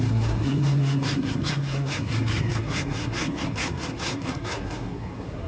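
Small hand saw cutting through a bougainvillea rootstock trunk in quick, even back-and-forth strokes, about four a second. The strokes pause about five seconds in, then a few more follow near the end as the cut is finished.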